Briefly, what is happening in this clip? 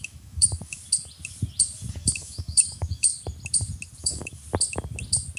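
Typing on a smartphone's touchscreen keyboard.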